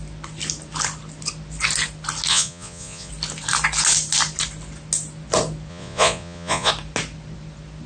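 Clear slime full of glitter flakes being squeezed and stretched by hand, giving a string of irregular sticky crackles and pops. They are busiest in the middle and stop about a second before the end.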